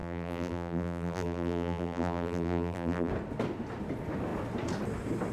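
Loaded aluminium livestock trailer carrying sheep: a steady low rumble with irregular metallic knocks and clatter.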